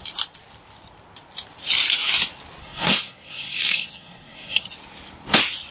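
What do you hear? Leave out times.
Dry sugarcane stalks and leaves being handled and broken: a run of sharp, irregular snaps and cracks.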